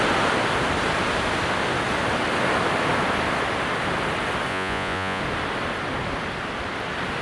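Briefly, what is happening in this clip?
Calm sea at very low tide.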